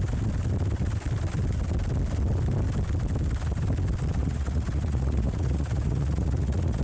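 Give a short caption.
Helicopter running steadily, heard from aboard: a dense low rumble of rotor and engine with a thin, steady high whine above it.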